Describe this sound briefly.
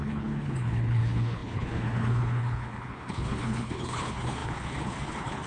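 Pierce Arrow XT fire engine's diesel engine running as the truck moves off, with a few brief hisses of air from the brakes.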